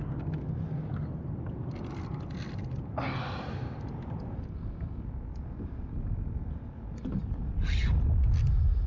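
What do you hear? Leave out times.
A Shimano Stradic 4000 spinning reel being cranked against a heavy fish, with scattered clicks and rattles of reel and rod handling.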